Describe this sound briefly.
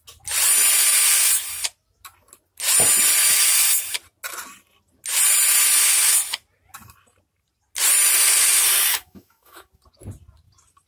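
Cordless drill spinning a sharpening bit against a chainsaw chain's cutting teeth, sharpening one tooth at a time.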